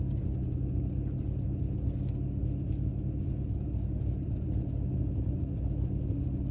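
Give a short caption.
1968 Dodge D300 tow truck's engine running steadily at a low, even pace.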